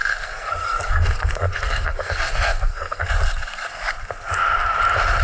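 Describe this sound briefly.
Skis sliding and scraping over packed snow on a steep run.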